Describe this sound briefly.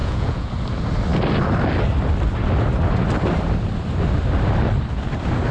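Heavy wind rumble buffeting an action-camera microphone on a mountain bike descending at speed, with tyres running over leaf-covered dirt and frequent short knocks and rattles as the bike hits bumps.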